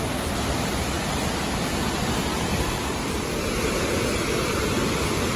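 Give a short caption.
Steady roar of Burney Falls, the waterfall pouring into its pool.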